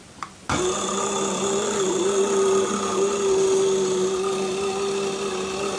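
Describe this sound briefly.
A few faint taps.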